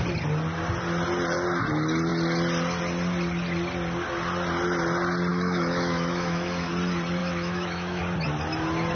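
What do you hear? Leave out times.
Toyota KE70 Corolla spinning donuts, its engine held high in the revs with brief dips, and tyre squeal swelling and fading as the car circles.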